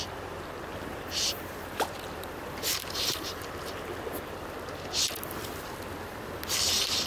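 Fly line hissing through the rod guides in five short pulls spaced a second or two apart, with a few sharp clicks, over a faint steady stream.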